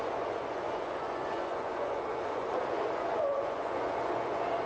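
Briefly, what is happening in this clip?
Steam locomotive venting steam as a steady hissing rush.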